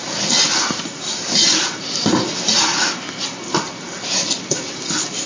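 Hands kneading and pressing stiff dumpling dough in a stainless-steel mixing bowl: a run of soft swishing rubs, one or two a second, with a few light knocks of hand and dough against the metal bowl.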